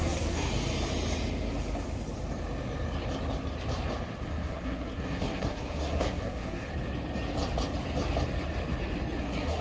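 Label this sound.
freight train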